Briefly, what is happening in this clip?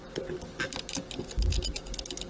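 Socket ratchet clicking in quick runs as the nuts on the brake pedal assembly are backed off.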